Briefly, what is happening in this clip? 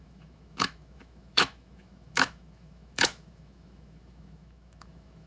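Clear slime being poked and pressed by fingers, each press letting out a sharp pop of trapped air.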